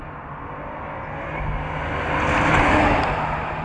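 Ringbrothers' 1948 Cadillac coupe restomod, built on Cadillac ATS-V running gear, driving past: engine and road noise growing louder to a peak nearly three seconds in, then easing as it pulls away.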